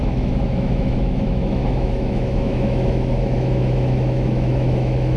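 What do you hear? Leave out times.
Piston engine of a single-engine propeller plane running steadily at low power on the ground.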